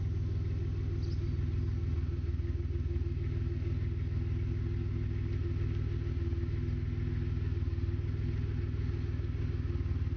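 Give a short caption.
2003 Chevrolet Impala LS's 3.8-litre 3800 Series II V6 running at low revs through a high-flow cat, resonator and dual Flowmaster mufflers, giving a deep, steady exhaust rumble with no big revs.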